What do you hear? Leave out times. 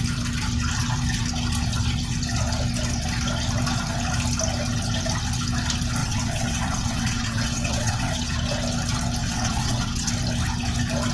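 Steady background hiss with a low hum, even throughout, with no distinct knocks or other events.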